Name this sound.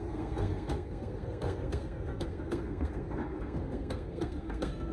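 diesel train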